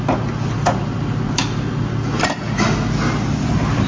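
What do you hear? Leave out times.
Scattered clicks and knocks of a multi-pin industrial power plug and its connectors being handled and fitted to their sockets.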